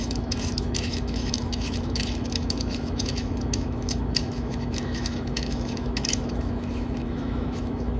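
A nut being unscrewed from the threaded nipple of a ceiling-fan light kit while the metal kit is handled: a quick run of light metallic clicks and ticks that thins out about two-thirds of the way through. A steady low hum runs underneath.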